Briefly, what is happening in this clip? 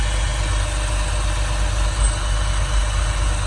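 Steady low rumble like an idling engine, even throughout.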